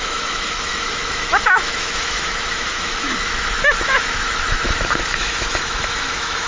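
Small waterfall pouring into a river pool, a steady rush of water. Two short high-pitched calls break through it about one and three and a half seconds in, and a few dull knocks follow later.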